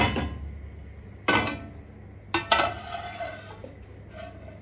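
Sharp metal clanks against a clay pot, four in all with the loudest pair close together a little under three seconds in, each leaving a brief metallic ring, as an aluminium lid is handled and set down over the pot.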